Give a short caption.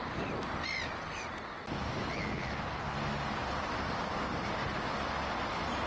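A few short bird calls.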